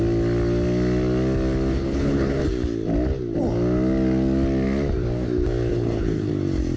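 Kawasaki KLX pit bike's single-cylinder engine running hard under the rider, held at steady revs with the pitch dipping and climbing back about three seconds in and again about five seconds in as the throttle is eased and rolled on.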